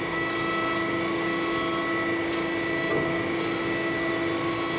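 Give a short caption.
Steady machinery drone with several whining tones held at constant pitch, one low and one high standing out, running without a break.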